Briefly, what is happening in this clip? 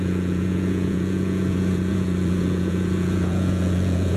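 The 360 hp diesel engine of a Challenger MT765C rubber-tracked tractor running steadily under heavy load while pulling a deep-working cultivator.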